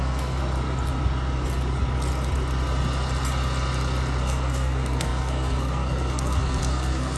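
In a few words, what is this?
drill rifle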